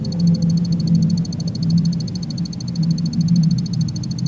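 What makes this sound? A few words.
strobe light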